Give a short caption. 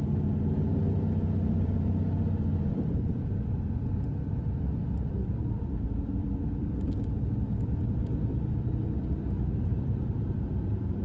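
Cabin of a 2015 MCI D4505 coach under way: its Cummins ISX12 diesel drones under road noise.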